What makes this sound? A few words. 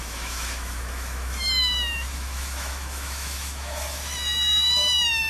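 kitten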